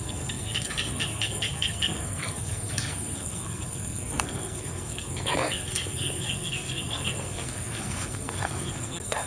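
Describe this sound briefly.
Outdoor rural ambience: insects droning steadily and high-pitched.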